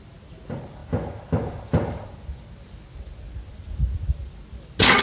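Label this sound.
CD breaking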